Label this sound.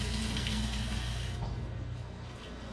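faucet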